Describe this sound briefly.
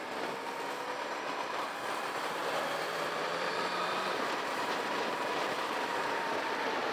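Motorcycle engine running while riding, its tone drifting slowly up and down with road speed, under heavy wind crackle on a bike-mounted camera's microphone.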